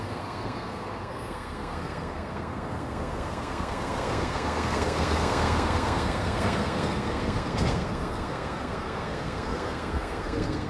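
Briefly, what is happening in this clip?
A double-decker bus passing close by.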